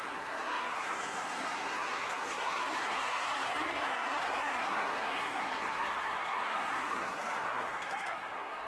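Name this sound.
truck traffic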